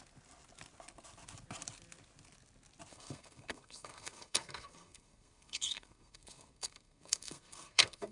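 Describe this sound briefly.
Duct tape being pulled from the roll, torn or cut, and pressed onto a cardboard box. Low rustling handling noise is broken by a handful of sharp, short rips and snips.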